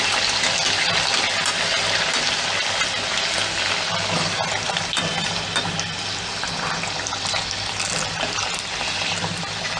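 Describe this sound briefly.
Samosas sizzling and crackling as they deep-fry in hot oil in a steel kadhai, starting suddenly as they go into the oil.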